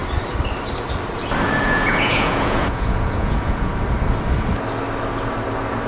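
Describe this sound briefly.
Outdoor ambience of wind through the trees, a steady rushing noise that changes abruptly several times.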